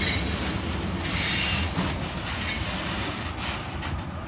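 Freight train's last gondola cars rolling past, a steady rumble of steel wheels on rail with repeated high wheel squeals. The noise fades toward the end as the end of the train goes by.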